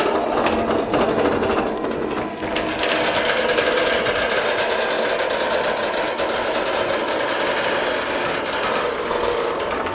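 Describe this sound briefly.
Experimental live sound performance: a fast, continuous clattering rattle layered over several held drone tones, dense and unbroken.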